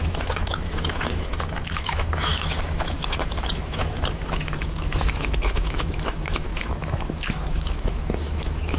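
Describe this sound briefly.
Close-miked crunching and chewing of crispy food, with many sharp bites throughout.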